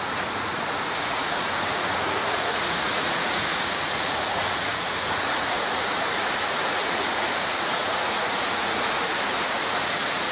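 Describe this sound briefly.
Heavy downpour: a steady, even rush of rain.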